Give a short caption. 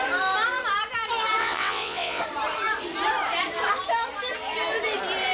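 A group of children talking and calling out over one another, high-pitched and lively, with rising and falling squeals among the voices.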